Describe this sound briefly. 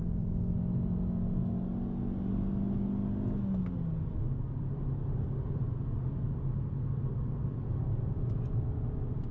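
Fiat Punto's 1.4-litre naturally aspirated four-cylinder engine pulling under acceleration.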